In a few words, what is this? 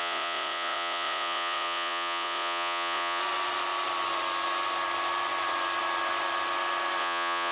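electric chainsaw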